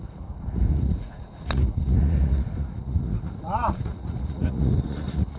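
A single sharp click of a wedge striking a golf ball on a short chip shot, about one and a half seconds in, over a low rumble of wind on the microphone. A man's short "Ah!" follows near the end.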